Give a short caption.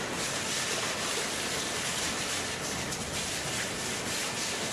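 SSI Dual-Shear M100 twin-shaft shear shredder cutting up car and truck tires: a loud, steady grinding clatter of rubber being sheared and chunks tumbling, without a break.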